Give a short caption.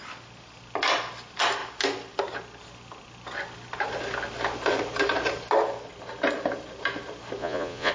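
Hand tools working the screws and removing the plastic chain-drive side cover of a DeWalt DW735 planer.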